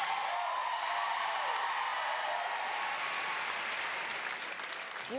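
Large audience applauding, easing off slightly before a woman starts speaking near the end.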